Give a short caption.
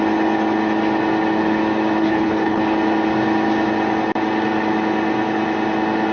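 Old drill press running, a steady even hum of several held tones from its motor and oil-filled gearbox.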